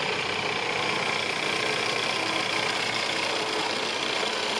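Mile Marker 7-ton electric winch on the front bumper running, its motor and gear drum whirring steadily as it winds the steel cable, over the Mahindra Thar's DI diesel engine idling.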